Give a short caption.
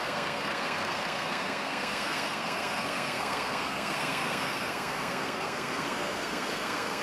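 Diesel engines of heavy fire trucks running as they pull out and drive past, a steady dense vehicle noise.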